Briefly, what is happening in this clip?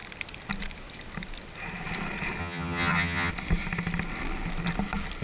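Snowboard sliding over snow, heard through a helmet-mounted camera.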